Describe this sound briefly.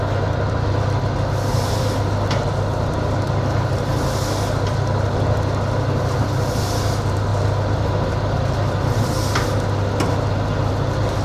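Automatic pouch packing machine running while it packs cumin seeds.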